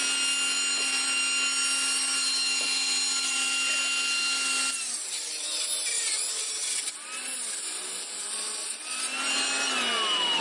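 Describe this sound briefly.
Table saw's circular blade cutting a laminated MDF sheet.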